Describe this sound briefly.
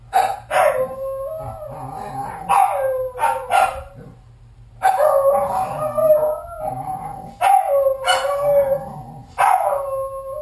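A dog left home alone howling and barking over and over.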